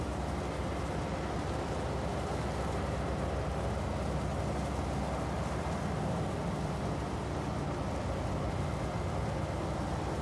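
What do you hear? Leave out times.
Steady engine rumble from a small boat under way on open sea, mixed with rushing wind and water noise on the microphone.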